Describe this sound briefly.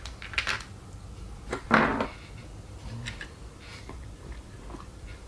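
Light clicks and rustles of small plastic RC-kit parts and a screwdriver being handled on a workbench, scattered through.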